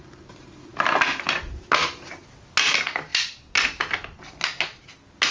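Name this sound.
hand rasp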